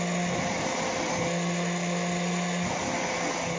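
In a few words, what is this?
angle grinder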